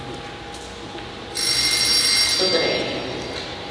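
A telephone ring, a bright tone with many steady high overtones, lasting just under two seconds from about one and a half seconds in. A brief muffled sound comes under the ring near its end.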